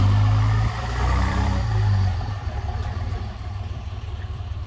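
Wind buffeting the phone's microphone: a loud, uneven low rumble that eases off after about two seconds.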